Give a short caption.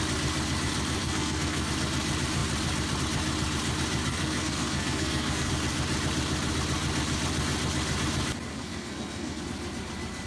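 Automatic paper bag making machine running at speed.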